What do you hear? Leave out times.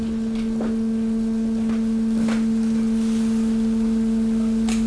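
Hydraulic waste press running, its pump giving a steady hum on one pitch, with a few faint crackles of paper and plastic as the waste shifts.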